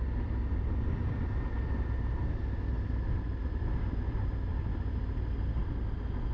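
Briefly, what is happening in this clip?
Motorcycle engine and wind noise heard from the rider's seat while cruising steadily along a lane.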